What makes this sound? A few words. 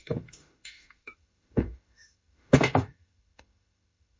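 tweezers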